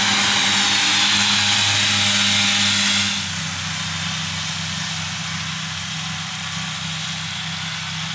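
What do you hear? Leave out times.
Fendt 826 Vario tractor's six-cylinder diesel running steadily under load, with a high steady whir from the spinning discs of a Kuhn FC 9530D triple disc mower cutting grass.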